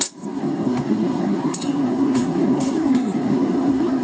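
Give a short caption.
Steady, rapid hammer blows on a hand-held fuller held against a hot steel feather on the anvil, with a few brief pauses.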